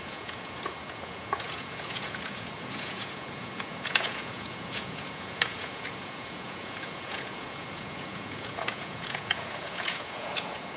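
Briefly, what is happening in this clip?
Whitetail buck rubbing his antlers on a tulip poplar stump sprout: faint, irregular clicks and scrapes of antler against the stems, with a few sharper ticks.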